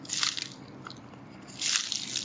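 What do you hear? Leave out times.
Dry leaves and loose soil rustling and crackling as a lesser Japanese mole digs and pushes its way through leaf litter.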